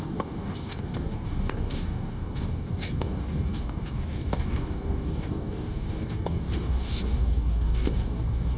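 Tennis rally: sharp pocks of racket strings striking a tennis ball, with the ball's bounces on the court, one every second or two, over a steady low rumble that grows louder near the end.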